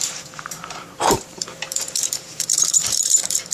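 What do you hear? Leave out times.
Small metal nail clipper clicking and rattling as it is caught and fiddled with in the hand.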